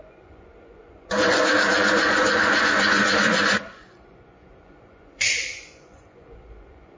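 A cut-off plastic bottle-neck ring rubbed rapidly back and forth on sandpaper for about two and a half seconds. Later comes a single sharp snip as side cutters bite through the clear plastic ring.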